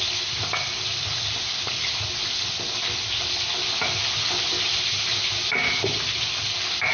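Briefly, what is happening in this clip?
Chillies being ground to a paste with a stone pestle in a stone mortar (ulekan and cobek): a steady grinding, scraping hiss with a few sharp knocks of stone on stone.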